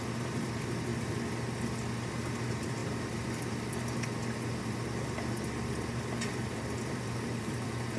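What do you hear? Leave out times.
Steady rain falling, an even patter with a low steady hum underneath and a couple of faint ticks.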